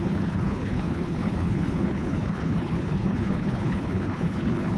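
Steady low hum of a double-deck electric train standing at the platform, over an even hiss.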